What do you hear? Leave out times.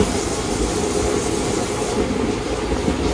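Vinyl cutting plotter running as it cuts, an even fluttering mechanical noise of its motors and cutter head.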